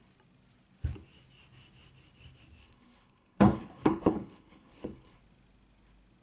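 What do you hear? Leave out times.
Wooden rolling pin rolling out soft potato dough on a starch-dusted wooden board: a faint rubbing hiss broken by about a dozen scattered wooden knocks and taps.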